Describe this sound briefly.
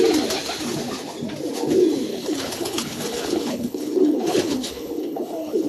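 Many domestic pigeons, satinettes among them, cooing together in overlapping waves.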